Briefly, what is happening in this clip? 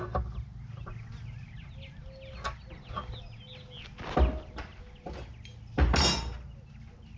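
Birds chirping and calling throughout, with a few sharp knocks and clatters of tools and gear being handled.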